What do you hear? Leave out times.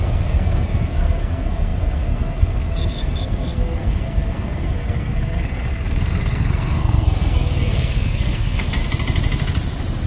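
Diesel locomotive engine, the two-stroke EMD engine of a WDP4D banker, running under load as it pushes a departing passenger train and moves away, a steady low rumble.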